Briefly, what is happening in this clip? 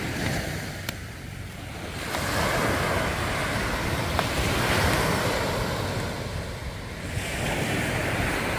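Surf from a rough sea breaking on a sandy beach.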